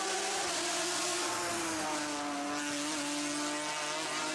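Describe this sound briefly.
BMW E36 M3 hillclimb race car's 3.2-litre S54 straight-six engine run hard, its pitch climbing through each gear and dropping sharply at the shifts and lifts for corners.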